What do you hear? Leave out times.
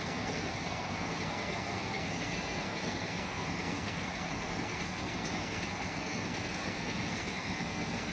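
Passenger train coaches rolling across a steel truss railway bridge: a loud, steady rumble and clatter of wheels on rails.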